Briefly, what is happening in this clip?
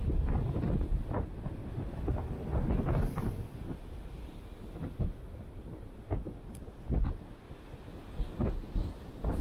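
Strong wind buffeting the camera's microphone over the rush of rough surf breaking on rocks.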